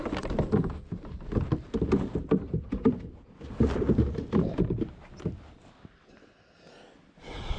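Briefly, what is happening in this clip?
Rough thumping and rattling on a plastic fishing kayak as a peacock bass is handled and thrashes against the deck.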